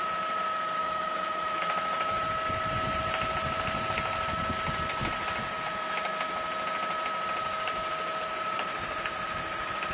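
Helicopter cabin noise in flight: a steady high whine with a second steady tone an octave below it, over an even hiss with faint scattered ticks.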